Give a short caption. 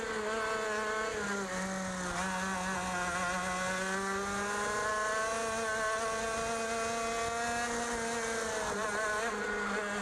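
Onboard sound of a TaG Restricted kart's 125cc two-stroke engine at racing speed.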